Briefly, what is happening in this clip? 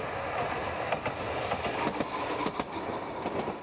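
Toden Arakawa Line streetcars running past at close range, their wheels clacking over the rail joints.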